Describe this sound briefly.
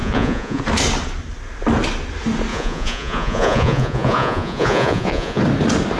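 Footsteps going down brick steps and across loose rubble in a brick tunnel, an irregular run of scuffs and knocks.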